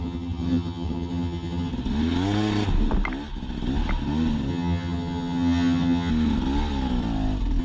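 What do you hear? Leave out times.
Dirt bike engine revving up and down over and over as the bike picks its way over rock ledges, with scattered knocks and clatter from the bike over the rocks.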